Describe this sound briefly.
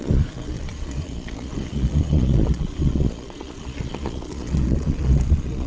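Wind rushing over the microphone while a mountain bike descends a dirt trail, with the tyres rumbling over the ground.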